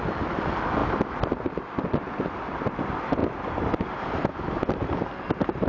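Car driving at speed: steady road and engine noise with wind gusting and buffeting against the microphone.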